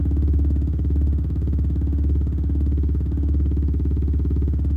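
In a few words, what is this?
motorcycle exhaust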